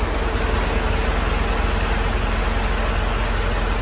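Hino Dutro Euro 4 truck's diesel engine idling with a steady low rumble, under the even rush of the Denso air-conditioning blower running.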